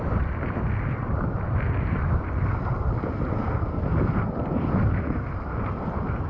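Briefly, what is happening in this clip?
Wind rumbling and buffeting on the microphone, over water rushing and splashing under a windsurf board as it sails.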